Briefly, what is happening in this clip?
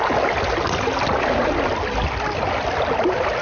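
Shallow pond water splashing and sloshing as hands grope inside a bamboo polo fish trap held down in the water, with a few sharper splashes now and then.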